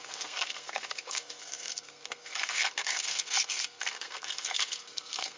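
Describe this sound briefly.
Unboxing handling noise: a blade cutting into a cardboard printer box, with cardboard and packing being scraped, rustled and knocked.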